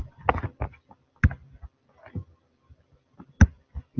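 Irregular sharp clicks and taps of a pen stylus striking a tablet surface during handwriting: a cluster in the first second, a lull, then more near the end.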